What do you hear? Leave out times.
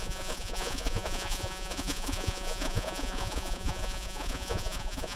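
Heavy rain pelting a car's windshield and roof, heard from inside the cabin, with the wipers sweeping and a steady low hum of the moving car underneath.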